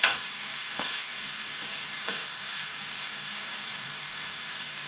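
Grated carrot and pieces of meat sizzling in a frying pan while a wooden spatula stirs them, with a few knocks of the spatula against the pan, the sharpest just after the start.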